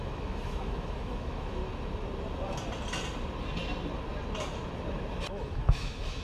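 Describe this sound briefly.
Busy pit-garage ambience: a steady low rumble and hubbub with people talking in the background.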